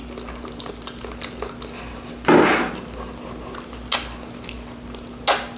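Close-miked mouth sounds of eating braised pig feet by hand: soft, wet chewing and small smacks, with one louder mouth noise about two and a half seconds in and sharp smacks near the middle and at the end.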